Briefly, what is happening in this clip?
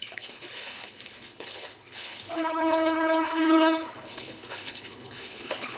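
Spinach leaves rustling as they are handled and stirred in an oiled electric skillet, with a crackling sizzle and a steady low hum underneath.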